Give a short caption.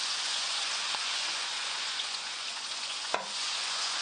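Battered food (twigim) deep-frying in a pan of hot oil: a dense, steady sizzle.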